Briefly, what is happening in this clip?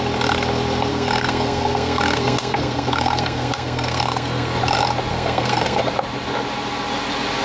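Metal lathe running with a steady hum of several tones while the spigot is cut into the turbine's metal boss.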